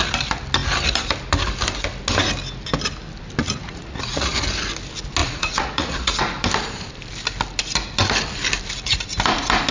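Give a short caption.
Two metal spatulas chopping and scraping on a metal rolled-ice-cream cold plate, a fast, irregular run of clacks and scrapes as chocolate chunks are mashed into the freezing cream base.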